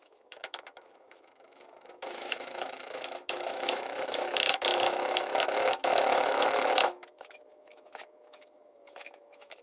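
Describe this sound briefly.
Hand tools working a sand mold: scattered clicks and knocks.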